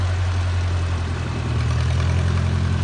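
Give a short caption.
Antique tractor engine running at low speed with a steady chug.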